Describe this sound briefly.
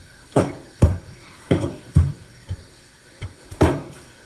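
Wooden rolling pin knocking on a table as dough is rolled out thin.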